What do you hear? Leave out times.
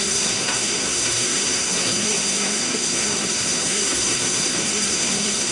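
Steady electric machinery hum of running machine-shop equipment.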